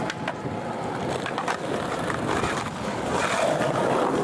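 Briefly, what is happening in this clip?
Skateboard wheels rolling steadily over concrete, broken several times by sharp clacks of the board striking the ground.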